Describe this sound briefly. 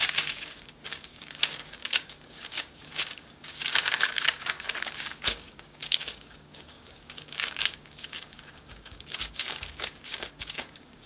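Parchment paper crinkling and rustling as it is handled and folded over a slab of cookie dough, in irregular bursts of sharp crackles.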